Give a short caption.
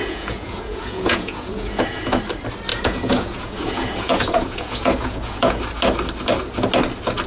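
Irregular plastic clicks and knocks from handling and unscrewing an upright vacuum cleaner's brush-roll housing.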